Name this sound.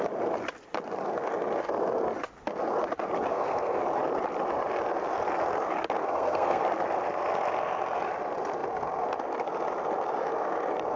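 skateboard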